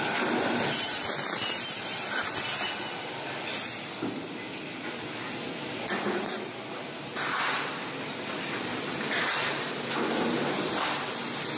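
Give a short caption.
Double-head mitre saw cutting aluminium window-frame profiles.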